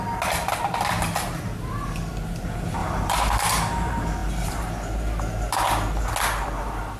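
AA batteries being pressed into the plastic battery compartment of an RC helicopter's remote control: short clicks and knocks in three small clusters, the loudest a little before halfway.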